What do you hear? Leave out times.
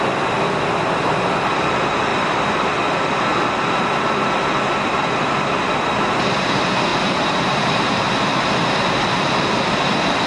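Steady jet-engine noise: a continuous roar with a high, even turbine whine. Its tone changes abruptly a few times.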